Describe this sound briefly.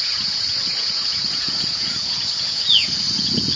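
A steady high-pitched insect chorus.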